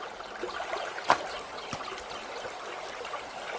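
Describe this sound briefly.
Shallow rocky stream running and trickling steadily.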